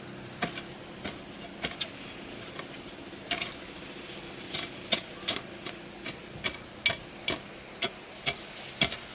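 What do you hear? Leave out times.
A long-handled hoe chopping into stony soil.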